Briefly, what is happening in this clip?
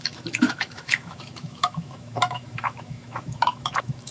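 Close-up chewing of spicy grilled beef intestines (makchang and gopchang) and seaweed rice balls: soft, wet mouth sounds and small smacks.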